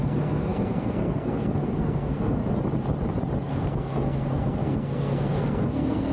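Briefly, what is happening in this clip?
Motorcycle engine running while riding along at road speed, mixed with heavy wind noise on the microphone.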